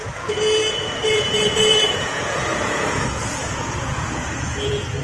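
A vehicle horn honking in four quick short toots about half a second in, with another short toot near the end, over a steady low rumble of traffic.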